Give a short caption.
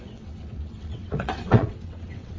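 Rats swarming over a glass-walled tipping-platform trap.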